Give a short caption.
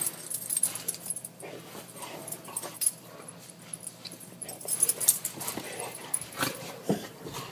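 Two dogs play-wrestling on a bed: irregular scuffling and rustling of the bedding, with short dog vocal sounds scattered through it.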